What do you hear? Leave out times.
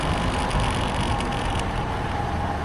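Motorcycle running on the move, with a steady whine over a heavy low rumble.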